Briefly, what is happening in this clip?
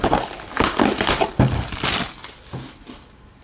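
Plastic shrink wrap crinkling and tearing as it is stripped off a cardboard trading-card box and the box is opened, in irregular bursts with sharp snaps and short pauses.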